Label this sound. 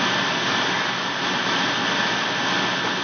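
mouse click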